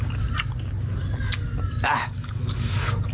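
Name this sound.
chewing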